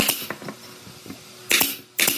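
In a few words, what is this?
nail gun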